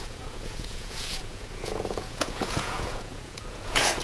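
Handling noise from a handheld camera being moved around among toys: soft rustles and scattered small clicks and knocks, with a brief low buzzing sound about halfway through.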